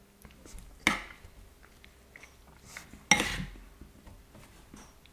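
A person slurping soup from a spoon: two loud, short slurps a little over two seconds apart, with faint clinks of the spoon against the bowl between them.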